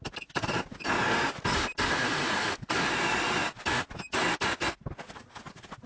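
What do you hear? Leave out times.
Cordless drill boring hinge cup holes into a 20 mm engineered oak worktop.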